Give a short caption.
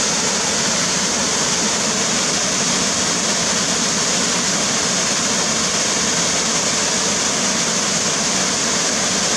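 A river pouring over a series of low stepped waterfalls: a steady, loud rush of water.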